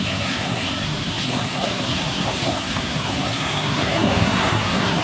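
Steady outdoor background hum, with a few faint bird calls now and then.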